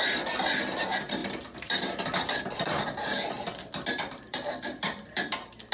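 Metal spoon stirring macaroni and melting cheese in a stainless steel saucepan, scraping and clinking irregularly against the pot, with a sharper clank about two and a half seconds in.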